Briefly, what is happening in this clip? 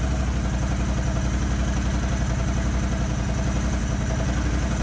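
Honda Rebel 1100 DCT's parallel-twin engine idling steadily in neutral, just started, while its dual-clutch transmission relearns after a reset.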